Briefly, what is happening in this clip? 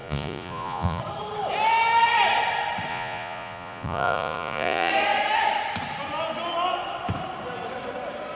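Volleyball rally in a large hall.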